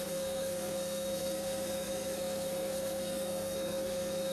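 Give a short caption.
Sandblasting cabinet at work on a metal revolver frame: a steady hiss of the abrasive blast gun over the constant hum of the cabinet's motor.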